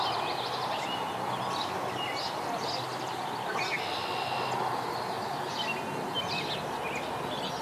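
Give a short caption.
Many short bird chirps and calls keep coming and going over a steady wash of outdoor ambient noise.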